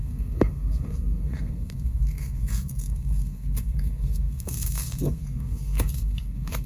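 White athletic tape being peeled off its roll and wrapped around an ankle as a heel lock, with a few short crackles and snaps of the tape unwinding. A steady low room hum runs underneath.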